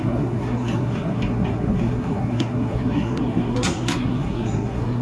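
Light metallic clicks and ticks as steel nuts are spun down by hand onto ARP cylinder head studs, with two sharper clicks close together about four seconds in, over a steady low hum.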